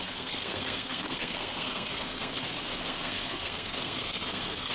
Soundscapes > Indoors
lluvia en el patio
Sonido de la lluvia cayendo sobre un patio techado. Grabado con Tascam DR-05X / Sound of rain falling on a covered patio, recorded with Tascam DR-05X